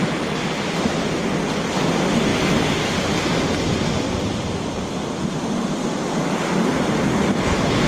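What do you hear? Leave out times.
Ocean surf breaking and washing up a sandy beach, swelling and easing with each wave, with wind buffeting the microphone.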